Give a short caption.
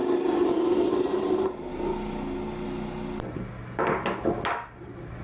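Drill-powered homemade disc sander running with a steady motor tone while plywood is pressed against the sanding disc.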